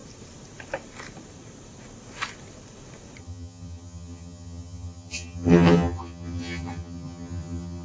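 Light clicks, then a pile of sticks doused with fuel catching fire in one sudden loud whoosh about six seconds in. The flames then keep burning with a steady rush.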